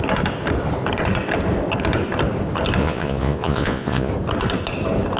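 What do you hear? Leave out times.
Manual ratchet pipe threader's die head being turned back off a freshly threaded steel pipe, its pawl clicking over and over.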